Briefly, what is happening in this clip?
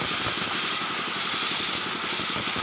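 Large band saw running steadily, its blade cutting through thick timber fed by hand, the cutting noise shifting a little as the wood is pushed through.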